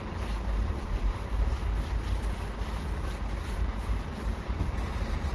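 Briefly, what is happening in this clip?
A steady low mechanical rumble, like a running engine, under a constant noisy hum.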